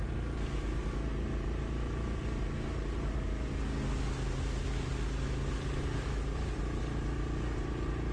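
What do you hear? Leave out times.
Yamaha Kodiak ATV's single-cylinder engine running steadily while riding a muddy trail.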